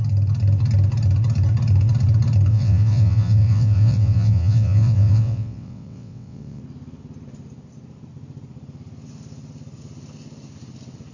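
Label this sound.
car exhaust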